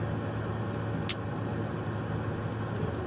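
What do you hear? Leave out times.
Steady cockpit noise of a Cessna Citation Mustang's twin turbofans and airflow, a constant drone with a low hum.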